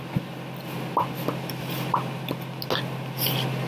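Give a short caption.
Tarot cards being laid down onto a spread of cards.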